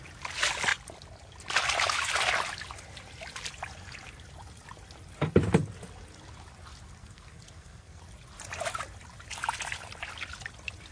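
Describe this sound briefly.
Hands splashing and sloshing in shallow muddy water in irregular short bursts, groping through the mud for fish.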